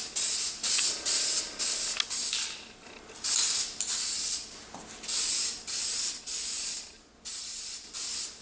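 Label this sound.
spray can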